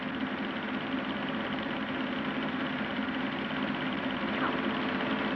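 A film projector running: a steady mechanical whirr with a fast, even flutter and a constant low hum.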